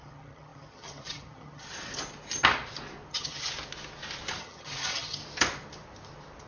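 Paper rustling as a sheet, a flexible ruler and a steel ruler are handled on a workbench, with two sharp taps from the ruler against the bench, the louder one over a third of the way in and another about three-quarters through. A faint steady hum sits underneath.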